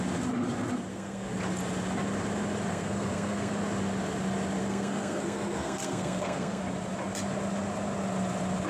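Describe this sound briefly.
Caterpillar hydraulic excavator running steadily with a constant engine drone while its demolition grapple tears into a building's roof and brick walls, with scattered knocks and the clatter of breaking masonry and debris.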